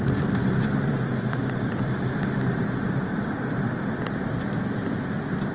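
Car driving on a wet, slushy road, heard from inside the cabin: steady engine and tyre noise, with a low hum that fades about halfway through and scattered faint ticks.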